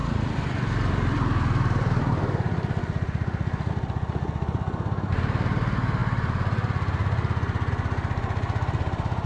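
Small single-cylinder engine of a long-tail propeller drive on a motorised surfboard, running steadily at speed with a rapid buzzing firing rhythm as the board is driven across the water.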